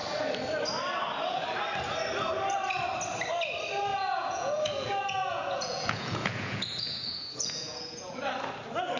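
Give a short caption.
Indoor basketball game sound: the ball bouncing on a hardwood gym court, sneakers squeaking, and players' voices calling out.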